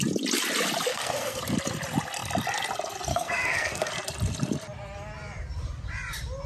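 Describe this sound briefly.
Sheep and goats bleating again and again, short wavering calls.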